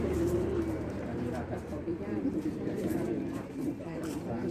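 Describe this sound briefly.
A bird calling in the background while a man's voice carries on.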